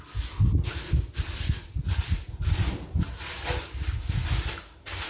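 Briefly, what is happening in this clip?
A soft-bristled broom sweeping a ceramic tile floor.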